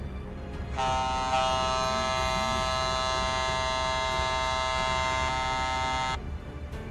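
A ship's horn sounding one long blast of about five seconds, starting a little over half a second in, growing louder as a second tone joins shortly after. A steady low rumble runs underneath.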